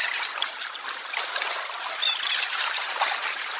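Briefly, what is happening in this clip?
Greater crested terns giving short, scattered calls over a steady hiss of sea surf, with a few louder surges of water.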